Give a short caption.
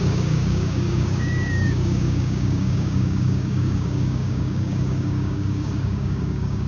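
Outdoor background noise.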